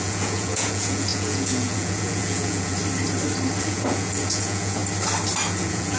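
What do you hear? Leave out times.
A steady hiss over a low hum from the hob as oil heats in a steel frying pan, with a few sharp clinks of a metal spoon against the pan.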